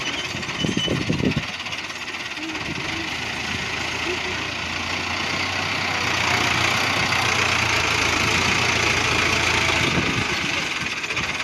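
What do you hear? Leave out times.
Diesel tractor engine running while its front dozer blade pushes soil.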